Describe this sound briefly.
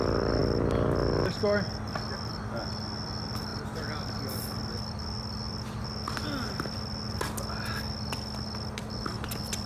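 Insects chirping in a steady high pulsing trill over a low steady hum, with sharp tennis ball strikes off rackets at intervals.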